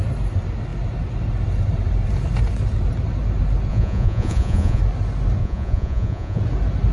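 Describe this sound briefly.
Steady low rumble of a car on the move, heard from inside the cabin: road and engine noise.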